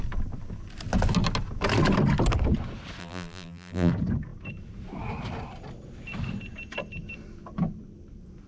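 Handling noises in a kayak: irregular knocks, clicks and scrapes against the hull, loudest in a burst about two seconds in, with single knocks later.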